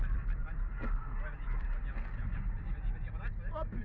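Steady low rumble of engine and road noise inside a car's cabin at motorway speed, with a few short clicks and a voice starting to exclaim near the end.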